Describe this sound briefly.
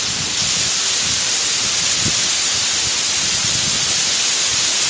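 Mumlava waterfall pouring over its rock ledges into the pool below, a steady, loud rushing of falling water.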